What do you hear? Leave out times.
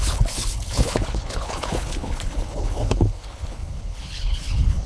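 Water sloshing and splashing around legs wading through a shallow river, with irregular splashes and knocks throughout, over a low rumble of wind on the microphone.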